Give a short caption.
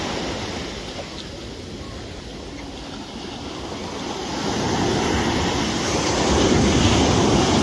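Ocean surf washing onto the beach, with wind buffeting the microphone.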